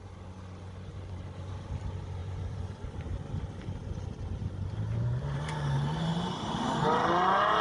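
Ferrari GTC4Lusso engine and exhaust pulling away at low revs, the note climbing gently. Near the end the engine is opened up and the exhaust note rises sharply through the revs under hard acceleration, the loudest part of the sound.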